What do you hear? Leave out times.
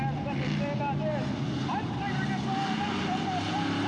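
A pack of pure stock race cars running at racing speed on a dirt oval: a loud, steady engine drone whose pitch rises and falls as the cars go through the turn.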